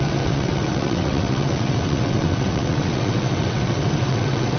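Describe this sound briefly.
Bharat Benz bus's diesel engine droning steadily, heard from inside the cabin.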